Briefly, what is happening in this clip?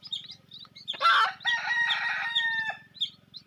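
Chickens clucking.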